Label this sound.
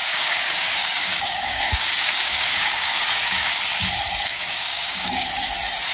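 frying chicken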